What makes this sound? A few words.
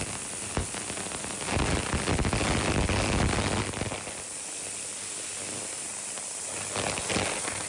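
ultrasonic cleaner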